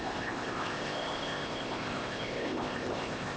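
Steady, even rushing background noise with no distinct sounds in it, and a faint high steady whine under it.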